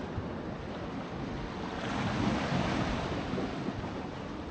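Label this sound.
ocean waves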